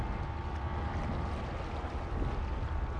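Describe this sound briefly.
Wind buffeting the microphone of a body-worn action camera over flowing river water, with a steady mechanical hum from construction machinery running underneath.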